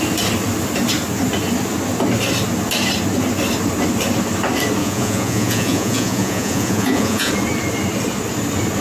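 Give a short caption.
Metal spoon clinking and scraping against a frying pan now and then, a dozen or so separate sharp knocks spread irregularly through the stretch, over a steady low background rush.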